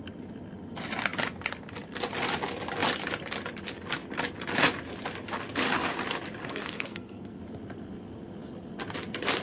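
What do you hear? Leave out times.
Thin clear plastic packaging bag crinkling and crackling as it is handled and a pair of fins is worked out of it. The crinkling comes in two long spells with a short pause between them.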